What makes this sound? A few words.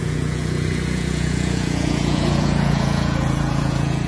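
motorcycle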